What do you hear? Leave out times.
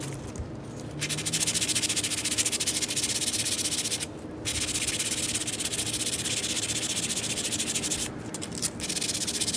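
Dremel rotary tool sanding rust off the metal of an old shovel. Its motor hums steadily while the abrasive scours in long stretches broken by short lifts.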